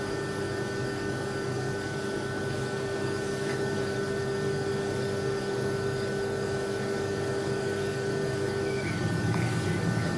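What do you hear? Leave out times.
Steady electrical hum made of several fixed tones over a faint hiss, cutting in after a moment of silence.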